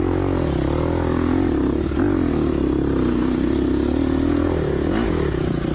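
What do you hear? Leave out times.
Gas Gas EX250F four-stroke single-cylinder dirt bike engine, heard up close from the moving bike, ridden hard with the revs rising and falling through throttle and gear changes.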